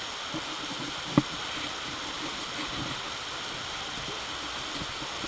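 Steady outdoor hiss with no clear source, with one faint knock about one and a half seconds in.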